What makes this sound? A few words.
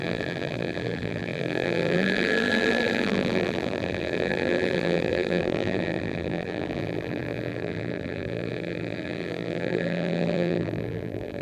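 snowmobile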